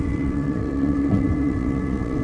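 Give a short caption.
Electric passenger train heard from inside the carriage: a steady low rumble of the train running.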